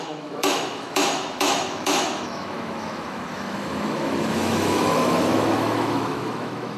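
Five quick hand-hammer blows on metal over a metalworker's stake, about half a second apart, each ringing briefly. They are followed by a broad rush of noise that swells and fades over several seconds.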